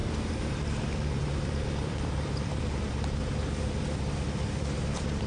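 A steady, loud motor hum with a fixed low pitch that does not rise or fall, with a few faint ticks over it.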